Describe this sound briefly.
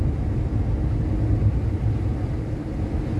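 1961 Rover P4 100's straight-six engine and road noise while driving, heard from inside the cabin as a steady low rumble.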